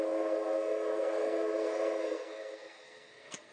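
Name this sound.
steam whistle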